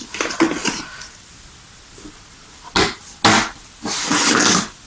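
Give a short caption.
Cardboard jigsaw puzzle pieces rustling and clicking as they are handled over a plastic toy case.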